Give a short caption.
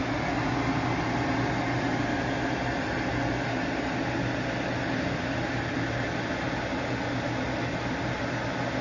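A saucepan of sauce bubbling hard on an electric hob, under a steady whirring hum like a kitchen extractor fan.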